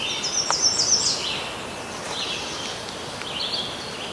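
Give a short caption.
Birds singing.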